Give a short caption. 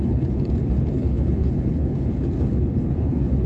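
Steady low drone of an airliner's engines and rushing air, heard from inside the passenger cabin.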